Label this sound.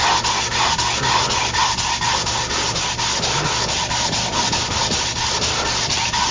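sandpaper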